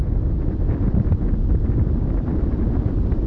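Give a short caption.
Wind buffeting the microphone at a ship's bow, a steady, gusting low rumble, with the hiss of the sea washing past beneath it.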